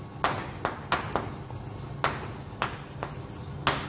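Chalk writing on a chalkboard: about eight short, faint strokes and taps with gaps between them as the letters are written.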